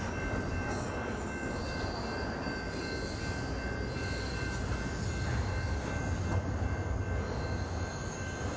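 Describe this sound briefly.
Double-stacked container train rolling past, its wagons' wheels rumbling steadily over the rails with a steady high-pitched wheel squeal.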